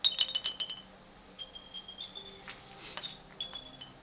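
Billiard balls striking the small skittle pins in the centre of a carom table: a quick cluster of sharp clicks with a high ringing note, then a few lighter clicks and short rings as the pins are handled and set back up.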